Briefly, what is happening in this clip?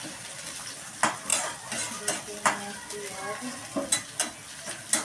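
Chopped onion sizzling in hot oil in a black kadhai, stirred with a steel spatula that scrapes and clinks sharply and irregularly against the pan.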